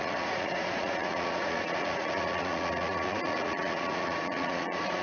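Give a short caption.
Steady hiss of a thunderstorm's wind and heavy rain, an unbroken even rush.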